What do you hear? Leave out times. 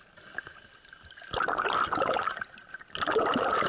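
Underwater sound over a reef: faint scattered clicks and crackle.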